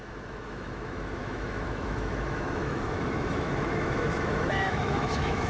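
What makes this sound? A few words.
car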